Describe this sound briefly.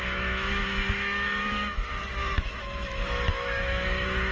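Metro 6R4's 3.0-litre V6 rally engine at high revs under full throttle, heard from inside the cockpit.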